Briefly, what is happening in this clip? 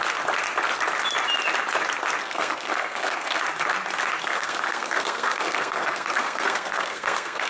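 Applause from a small group of people, many hands clapping steadily throughout.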